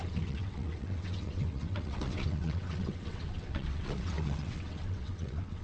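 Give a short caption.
Boat engine running with a steady low hum under a noisy wash of wind and water, with scattered small knocks through it.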